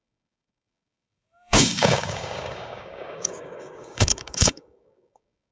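A single rifle shot about two seconds in, its report fading away over a couple of seconds as it echoes. About two and a half seconds later come two sharp clacks half a second apart, the bolt of the bolt-action rifle being worked for a follow-up shot.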